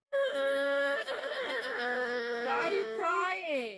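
A boy wailing in one long, drawn-out cry that wavers and then slides down in pitch near the end.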